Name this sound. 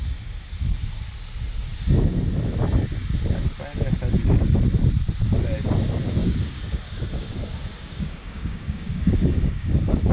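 wind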